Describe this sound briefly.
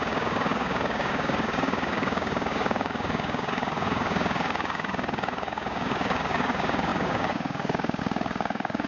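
V-22 Osprey tiltrotor hovering low, its rotors and turbine engines making a loud, steady drone.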